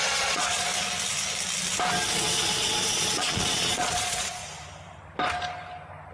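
Heavy metal band playing an instrumental section, with accented hits about every second and a half. About two thirds of the way in the band drops out, leaving a single hit that rings out and fades.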